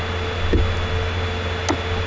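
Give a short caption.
Computer mouse clicks and a few keystrokes.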